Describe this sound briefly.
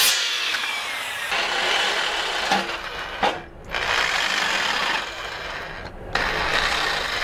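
Corded jigsaw cutting a curve in steel plate, its blade rasping through the metal in several stretches with brief breaks. The blade is lubricated with wax to help it cut.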